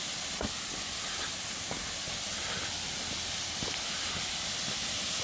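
Steady rushing hiss of a distant waterfall, growing slightly louder, with a few footsteps on a stone-paved path; the clearest step comes about half a second in.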